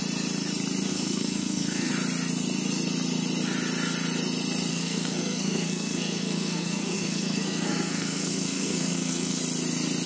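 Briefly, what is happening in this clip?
A steady low machine hum with a hiss over it.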